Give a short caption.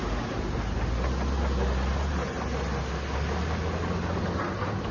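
Shantui bulldozer working, its diesel engine running with a deep, steady rumble. A few sharp knocks come through.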